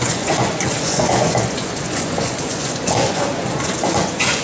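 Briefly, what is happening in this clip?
A spatula scrapes and stirs a thick, grainy kalakand mixture of curdled milk, sugar and ghee in a nonstick kadai, while it sizzles as it cooks down.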